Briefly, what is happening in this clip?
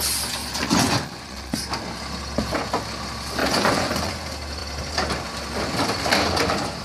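Automated side-loader garbage truck running. Its engine rises in pitch as it pulls up.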